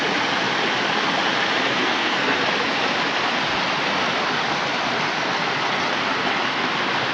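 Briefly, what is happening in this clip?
Steady rush of a rocky stream tumbling over boulders.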